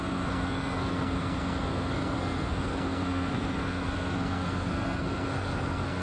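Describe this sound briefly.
Beta RR 125 LC enduro motorcycle engine running at steady revs under a constant rush of noise.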